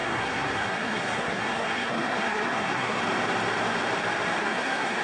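Steady rushing noise of a car moving slowly through a concrete multi-storey parking garage.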